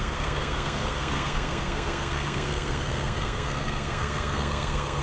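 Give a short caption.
Farm tractor engines running steadily under load, with a rotary tiller churning through wet mud.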